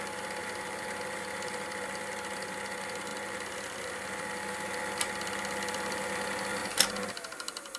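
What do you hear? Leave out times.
A small mechanism whirring steadily.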